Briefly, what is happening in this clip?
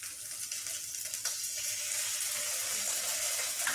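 Cashew and melon-seed paste sizzling in hot oil and fried masala in a steel kadai, the hiss slowly growing louder.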